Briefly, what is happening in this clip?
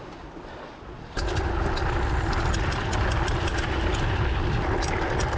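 Mountain bike rattling and rumbling down a rough off-road descent.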